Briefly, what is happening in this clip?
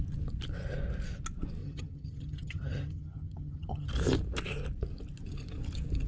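Close-miked eating of meatballs and beef ribs in a spicy chilli broth: chewing and crunching, utensils scraping the bowl, and wet sounds of broth.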